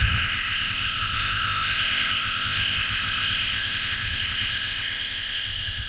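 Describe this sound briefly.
Zipline trolley pulleys running fast along a steel cable.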